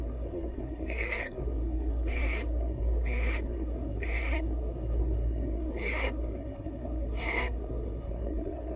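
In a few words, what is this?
owl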